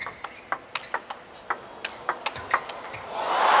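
Table tennis rally: the plastic ball clicks sharply off rubber-faced bats and the table, about a dozen hits a few tenths of a second apart. Near the end, as the rally finishes, crowd cheering and applause swell up.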